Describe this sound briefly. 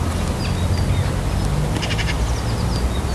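Wind rumbling on the camera microphone, with twigs of a blackthorn and bramble hedge rustling and crackling now and then as hands and the camera push through them.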